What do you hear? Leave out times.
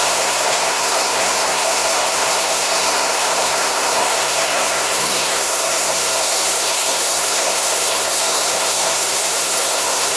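A tractor and its mounted ridge-forming, mulch-film-laying implement for leaf tobacco running steadily: a loud, even mechanical noise with no break.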